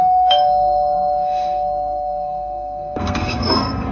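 Two-note chime doorbell rings a ding-dong, a higher note then a lower one about half a second apart, both ringing on and fading. About three seconds in, the front door is unlatched and opened with a few clicks and a rush of outside noise.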